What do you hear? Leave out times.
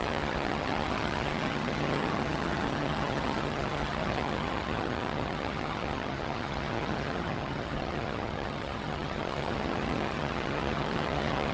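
Steady wash of sea surf on a beach, with wind buffeting the microphone in low rumbles.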